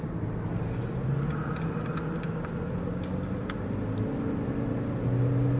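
Car engine and road noise heard from inside a moving car: a steady low rumble, with the engine note rising and getting louder near the end as the car speeds up.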